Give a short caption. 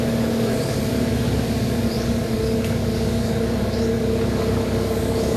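Kato HD450 long-reach excavator's diesel engine running steadily under hydraulic load as the boom swings and the bucket digs.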